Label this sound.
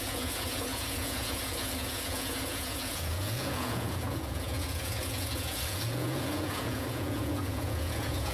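car engine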